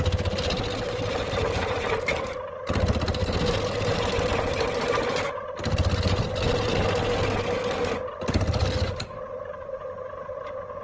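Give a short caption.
Wood lathe running with a steady hum while a hand-held gouge cuts into a large spinning wooden blank, giving a rough, continuous cutting noise as chips are torn off.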